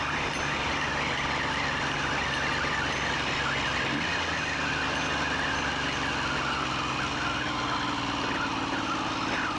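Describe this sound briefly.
Triumph Trident T150V three-cylinder engine running under way, with wind rushing over the microphone.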